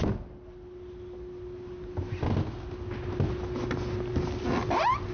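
Hinged fiberglass seat lids over a boat's under-couch storage compartments being shut and lifted: a sharp thunk about a quarter second in, two lighter knocks a little under a second apart near the middle, and a short squeak near the end.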